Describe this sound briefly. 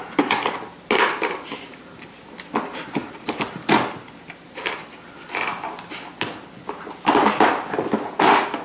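Nina Ottosson Dog Casino puzzle toy clattering and knocking irregularly as a standard poodle puppy works at its pieces.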